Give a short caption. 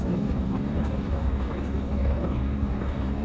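Can-Am Maverick X3 side-by-side's turbocharged three-cylinder engine running steadily at low trail speed.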